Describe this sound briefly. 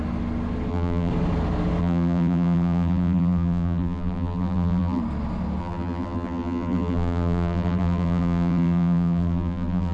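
Straight-piped Caterpillar diesel in a 1962 Peterbilt truck running down the road, with a loud, steady exhaust drone whose pitch changes several times.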